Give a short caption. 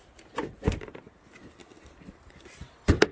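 A string of sharp knocks and clicks from the plastic front bumper of a Vauxhall Astra J as it is handled and pressed at the wheel arch, about eight in all.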